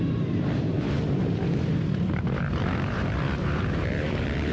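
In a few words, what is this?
ATV engine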